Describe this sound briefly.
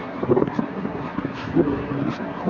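Distant voices of soccer players and sideline spectators calling out across an outdoor pitch, over a steady rush of wind on the microphone.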